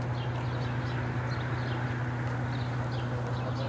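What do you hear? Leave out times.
Level-crossing warning signal sounding in a steady repeating rhythm while the red lights flash and the barriers are down, over a steady low hum.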